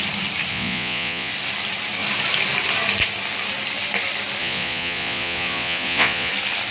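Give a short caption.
Fish sizzling as it shallow-fries in hot oil on a tawa.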